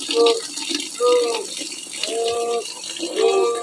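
A person's voice in about four short, drawn-out, level tones, over a faint steady hiss.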